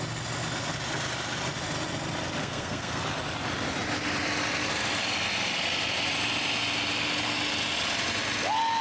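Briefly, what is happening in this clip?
Engines and road noise of vehicles riding together on the street, a group of motorcycles including a Harley-Davidson Street Bob close by, running steadily.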